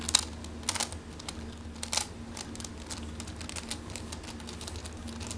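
Plastic layers of a 4x4 Rubik's cube clicking as they are turned by hand through an algorithm: a scatter of faint, irregular clicks over a low steady hum.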